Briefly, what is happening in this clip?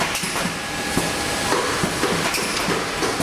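Packing-line machinery running: plastic modular conveyor belts clattering, with repeated clicks and knocks from a tray denester and soaker-pad pick-and-place machine placing trays on the belt.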